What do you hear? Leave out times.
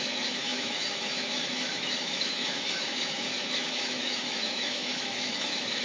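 1 kg Mill City drum coffee roaster running steadily mid-roast, its drum turning a 1 kg batch of beans with a constant fan and motor hum.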